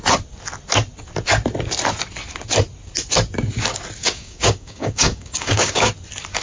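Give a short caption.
Glossy slime being mixed, making irregular sticky clicks, pops and crackles.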